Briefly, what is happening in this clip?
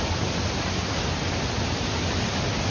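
Waterfall rushing.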